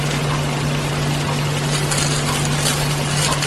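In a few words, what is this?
brush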